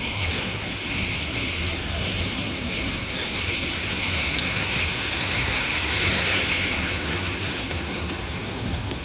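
N-scale model train running on track: the Kato Pocket Line steam locomotive's tiny motor and wheels give a faint, steady whir with a light hiss. A single sharp click comes right at the start.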